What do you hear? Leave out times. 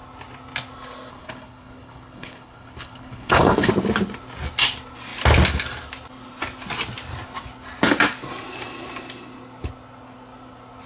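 Scattered small clicks, taps and plastic rattles as the casing of a Sony Hi8 camcorder is taken apart with a small screwdriver.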